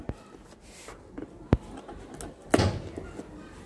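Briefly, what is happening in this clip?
Scissors cutting the packing tape on a cardboard shipping box while the box is handled and turned over, giving scattered sharp clicks and knocks.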